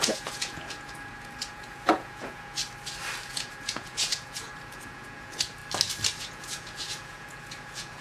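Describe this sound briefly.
Scattered, irregular clicks and knocks of a dachshund's claws and a blue plastic Hartz frisbee flyer toy on a hard wood-effect floor as the dog mouths and pushes the toy about, over a steady faint hum.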